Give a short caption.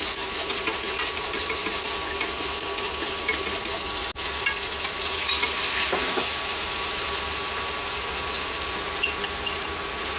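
Shrimp and squid sizzling as they stir-fry in a nonstick wok, with scattered light clicks and scrapes of the utensil against the pan as they are stirred.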